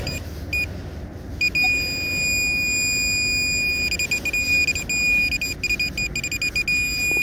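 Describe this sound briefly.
Minelab Pro-Find 40 pinpointer sounding on a metal target in freshly dug soil, here a small piece of lead.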